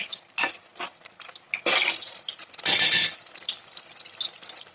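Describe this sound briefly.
Metal ladle and spoon stirring curry in an aluminium pot, clinking and scraping against the pot's sides and bottom.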